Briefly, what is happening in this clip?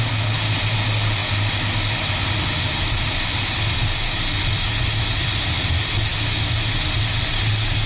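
Beriev Be-103 amphibian's twin piston engines running on final approach, with wind noise on an outside-mounted camera.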